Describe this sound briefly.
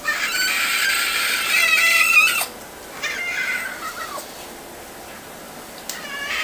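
Kittens meowing to be fed.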